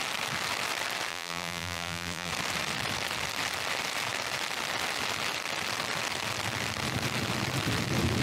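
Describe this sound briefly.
Heavy downpour falling steadily on a wet street, an even hiss of rain.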